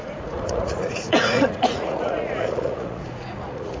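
A person coughing, two quick coughs a little over a second in, over faint chatter from spectators.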